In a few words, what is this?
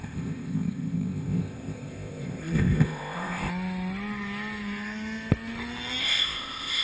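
snowmobile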